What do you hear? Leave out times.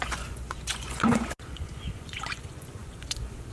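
Hands sloshing and splashing in shallow muddy water and pulling at wet straw while groping for fish, in irregular bursts.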